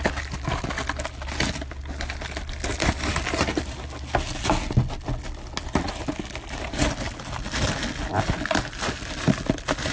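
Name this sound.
plastic wrapper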